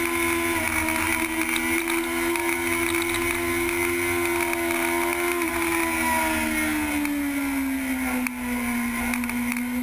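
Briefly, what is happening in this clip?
Sport bike engine running hard at high revs, heard from on board with wind rumbling over the microphone.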